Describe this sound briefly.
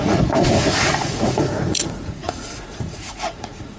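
Fabric rustling and camera handling noise as curtains brush past.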